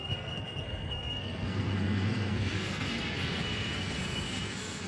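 Four-engine turboprop airliner's engines running: a steady high whine over a rushing noise and a low hum, swelling about one and a half seconds in and easing after. The whine stops near the end.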